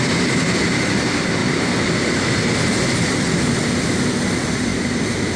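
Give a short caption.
Commuter train moving along an underground platform: a steady, loud rumble and rush of noise with a faint steady high whine.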